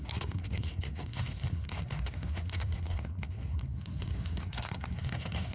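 Paper mailer and packing paper being torn open and handled, rustling and crinkling in irregular crackles, over a steady low hum.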